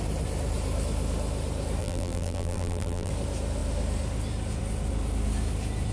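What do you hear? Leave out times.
Excursion boat's engine running steadily while under way, a constant low hum, with the rush of water along the hull.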